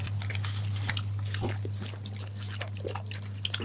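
Close-miked chewing and mouth sounds of eating chicken shawarma, a run of many small irregular clicks and crunches, over a steady low hum.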